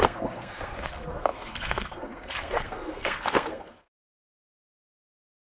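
River water sloshing at the bank, with irregular rustling. The sound cuts off to dead silence a little after three and a half seconds in.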